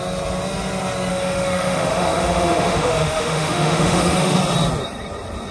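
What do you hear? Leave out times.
Electric lift motors and propellers of a Titan Cobra quadplane VTOL drone in hover, a buzz of several wavering tones from the props running at slightly different speeds, growing steadily louder as it comes down and lands.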